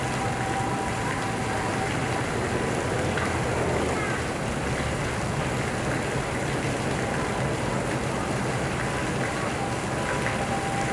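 Steady hiss and splatter of a water spray falling onto the surface of a pool.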